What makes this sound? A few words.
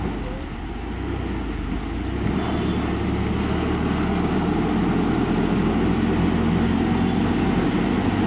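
truck engine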